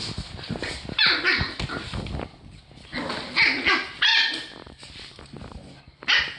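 A Boston terrier puppy and a young dog playing rough, with several sharp, high-pitched barks: the loudest come about half a second in, around three and a half seconds in, and near the end.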